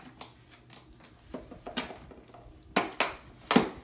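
A small cardboard box being opened by hand: a handful of short, sharp rips and knocks of cardboard as the flap is pulled open, coming closer together and loudest near the end.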